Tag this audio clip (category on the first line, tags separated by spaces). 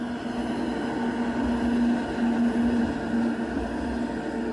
Sound effects > Vehicles
sunny tampere tram